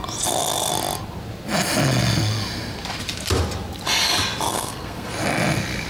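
A girl snoring in her sleep: four slow snores, about one every second and a half, with one sharp click about halfway through.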